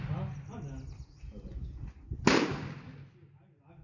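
A single gunshot about two and a half seconds in, a sharp crack with a short echoing tail, over low talk.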